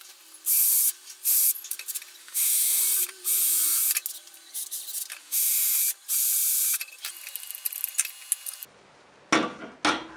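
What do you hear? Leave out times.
Hand screwdriver driving screws through a brass key hanger into a hardwood board.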